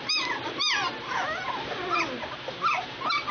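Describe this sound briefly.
A litter of two-week-old White Shepherd puppies whimpering and squeaking, many short high calls overlapping almost without pause.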